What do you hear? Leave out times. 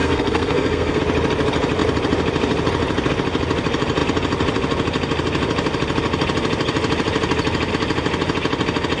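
1952 Fowler VF crawler's single-cylinder two-stroke diesel engine running steadily under load, pulling a sled, with an even chugging beat.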